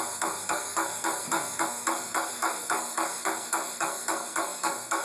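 Air from a Hunter TC3700 tire changer's inflation hose pulsing into a stretched tire on an 18x9 wheel, about five sharp hissing spurts a second, as the tire is inflated after its beads are seated.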